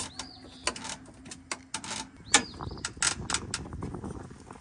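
Metal chain and turnbuckle clinking and rattling as they are handled and tightened: a run of irregular clicks and knocks with a couple of brief metallic rings.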